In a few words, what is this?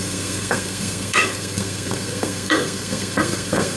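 frying food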